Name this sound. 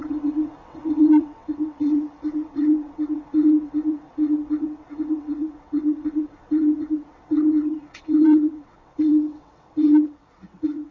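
tone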